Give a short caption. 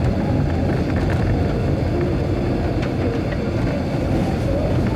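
Car driving on a loose gravel dirt road, heard from inside the cabin: a steady low rumble of tyres and engine.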